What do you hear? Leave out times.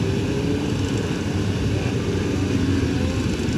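Sport-bike engines in a large group ride, heard from one of the bikes at speed.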